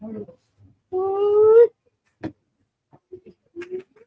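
A drawn-out vocal whine about a second in, rising slowly in pitch: a reaction to downing a shot of black sambuca. A single sharp click follows.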